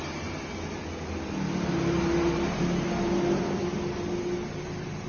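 A motor vehicle engine running with a steady hum that grows louder about one and a half seconds in, then fades again.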